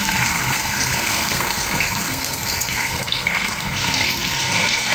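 Grated raw potato rösti sizzling steadily in a pan of hot oil.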